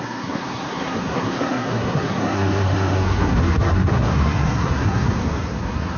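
Small waves washing onto a sandy beach, a steady surf hiss that slowly swells, with wind buffeting the microphone in low rumbles.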